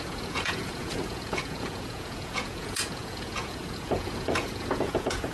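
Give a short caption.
Light, irregular clicks and taps from handling a Canon M50 mirrorless camera body with a DC-coupler dummy battery fitted, about nine in all.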